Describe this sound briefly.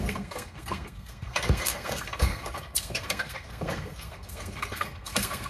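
Repeated thumps of feet bouncing on a backyard trampoline.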